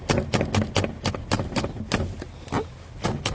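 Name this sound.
knife chopping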